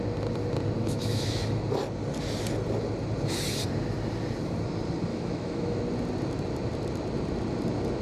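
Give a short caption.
Steady low rumble of a car's engine and tyres on the road, heard from inside the cabin while driving.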